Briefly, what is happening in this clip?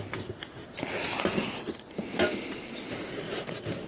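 Plastic quick-release bar clamps clicking and knocking as they are loosened and re-tightened on a laminate floorboard, with the board scraping as it slides along the workbench.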